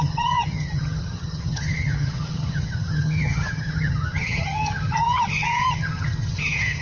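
Short arched coo calls from an infant macaque, coming in quick pairs: two at the start, then a run of them mixed with higher chirps from about four to five and a half seconds in. A sharp click comes just before the end.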